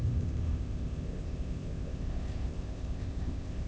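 Double-decker bus engine idling steadily while the bus stands still in traffic, heard from inside the upper deck as an even low hum.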